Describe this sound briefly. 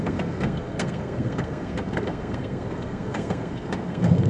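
Inside a car's cabin in heavy rain: the engine running steadily under a constant wash of noise, with raindrops ticking on the roof and glass.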